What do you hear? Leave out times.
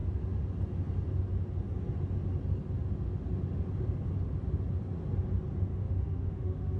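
Jet airliner's engines and airflow heard inside the passenger cabin during the climb after take-off: a steady low drone with a constant hum and a fainter steady tone above it.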